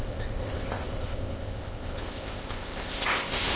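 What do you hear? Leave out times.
A 190-bar hydraulic waste press humming steadily.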